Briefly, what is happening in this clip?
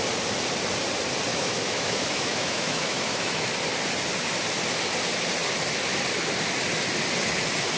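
Stream water rushing and splashing down a steep rock slab at the head of a waterfall, close by: a steady, unbroken rush.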